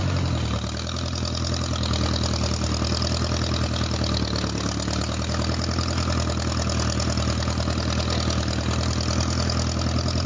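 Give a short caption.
1969 Case Construction King tractor's engine running steadily as it drives off to plow snow.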